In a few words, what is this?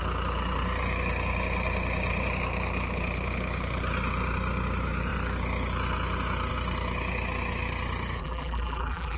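tractor engine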